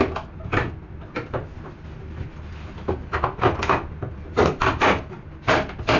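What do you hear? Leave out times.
Hard plastic clicks, knocks and rattles, irregular and scattered, as the plastic top panel of a Sharp top-loading washing machine is handled and pressed onto the cabinet.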